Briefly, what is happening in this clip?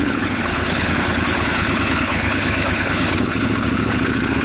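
Triumph Scrambler 1200 XC's 1200 cc parallel-twin engine running on the move, revving up and easing off through several gear changes.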